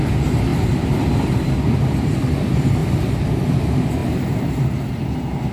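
Empty flat wagons of a rail-carrying works train rolling along the track as the train departs, a steady low rumble that eases slightly near the end.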